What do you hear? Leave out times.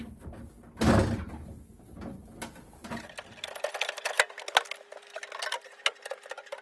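Refrigerator drawers and shelves being handled and moved: sharp knocks and clunks of plastic and glass parts.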